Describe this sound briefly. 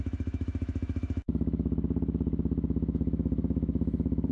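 125cc motorcycle engine blipped repeatedly from idle through a newly fitted aftermarket exhaust, the revs rising and falling.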